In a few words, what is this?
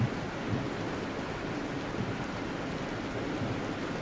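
rain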